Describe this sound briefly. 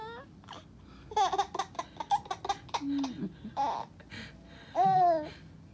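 Baby's high-pitched excited squeals and giggles.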